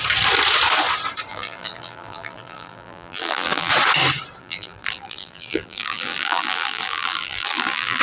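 Dry, crunchy namkeen mixture sprinkled by the handful onto katori chaat, its bits rustling and pattering onto the fried cups and the steel tray, in three bursts a couple of seconds apart.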